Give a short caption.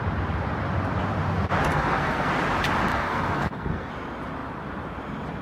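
Steady road traffic noise, the low rumble of vehicles crossing the bridge, mixed with wind on the microphone. The sound changes abruptly a few times.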